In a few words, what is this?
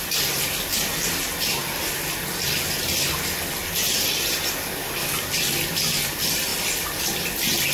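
water tap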